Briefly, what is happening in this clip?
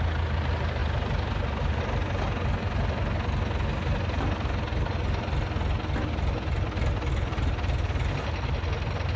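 Engine of a truck-mounted crane running steadily with a low drone, powering the crane boom as it lifts and swings a bundle of granite slabs.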